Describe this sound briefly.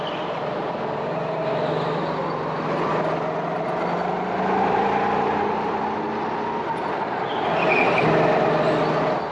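Go-kart engines running, their pitch rising and falling as they rev up and ease off.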